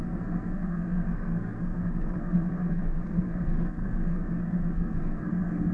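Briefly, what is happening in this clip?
Steady, muffled rumble of an e-bike in motion picked up by a bike-mounted camera, with wind and tyre noise on asphalt over a constant low hum.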